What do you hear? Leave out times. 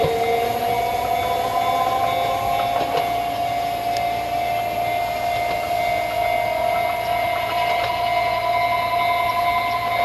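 Chikuho Electric Railway tram with a steady electric whine of several high tones.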